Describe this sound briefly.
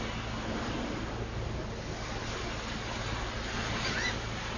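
Surf washing onto a beach: an even, steady wash of breaking waves with a constant low hum underneath.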